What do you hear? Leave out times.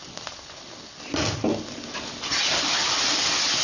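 Mawa mixed with powdered sugar being stirred and spread with a wooden spatula in a hot non-stick pan. A few knocks and scrapes of the spatula come first.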